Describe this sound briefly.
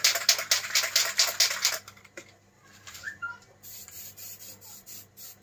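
Aerosol spray-paint can shaken hard.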